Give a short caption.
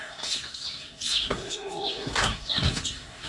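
Goats bleating several times in short, wavering calls, with small birds chirping over them.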